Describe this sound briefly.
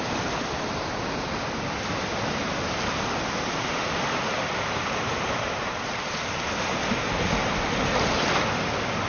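Ocean surf.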